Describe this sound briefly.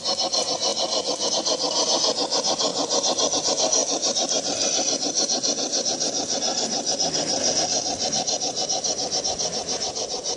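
Sound system of a G-scale Bachmann Spectrum 2-6-6-2 Mallet model steam locomotive giving rapid, steady chuffs as the train runs, slowly fading as it moves away.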